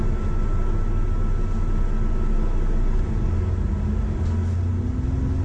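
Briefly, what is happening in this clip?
Inside a moving double-decker bus: the engine and drivetrain make a steady low drone.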